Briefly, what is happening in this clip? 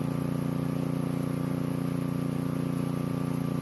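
Cast-iron Briggs & Stratton single-cylinder flathead engine running steadily at an even speed, on aviation gasoline with its ignition timing retarded to about 25° before top dead centre.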